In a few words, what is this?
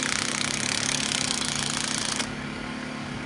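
power drill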